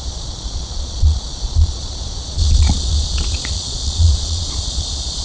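A steady, high-pitched chirring of insects, growing louder about two and a half seconds in, with a few dull low thumps.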